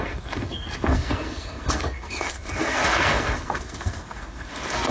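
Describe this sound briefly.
Knocks and clunks of a campervan's freestanding wooden kitchen unit being lifted out of its floor runners and carried out.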